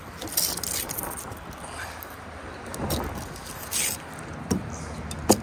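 Scattered metallic clinks and rattles of old steel fence-cable pieces stuck to a fishing magnet as they are handled, over a low wind rumble on the microphone.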